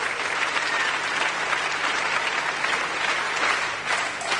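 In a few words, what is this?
audience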